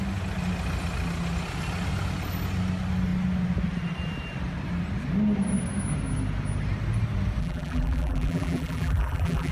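Engines of slow-moving city traffic running close by in a steady low hum, as a Mercedes-Benz SLS AMG with its V8 creeps past. A brief louder surge comes about five and a half seconds in.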